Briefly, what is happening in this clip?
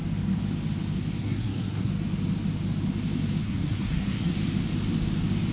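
John Deere 1030 tractor's three-cylinder diesel running steadily under load while mowing with a PZ-Zweegers mower, with a hiss from the mower over the engine drone, slowly getting louder.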